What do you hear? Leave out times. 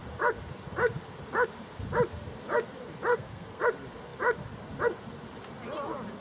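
German Shepherd Dog barking steadily at a protection helper holding a bite sleeve, the guarding bark of the hold-and-bark exercise.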